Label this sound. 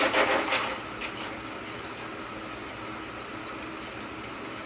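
drinking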